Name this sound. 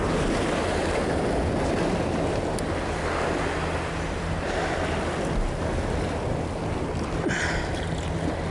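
ocean waves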